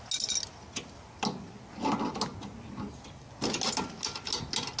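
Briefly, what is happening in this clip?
Metal clicks and clinks of a spanner tightening the flare nut on an air conditioner's copper refrigerant pipe.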